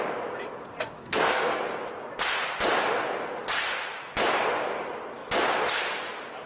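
Ruger Mini-14 semi-automatic rifle fired about seven times at an uneven pace, each shot followed by a long echoing decay off the concrete of an indoor range.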